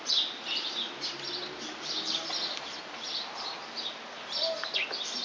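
Small birds twittering in the trees: a dense stream of short, high chirps following one another in quick succession.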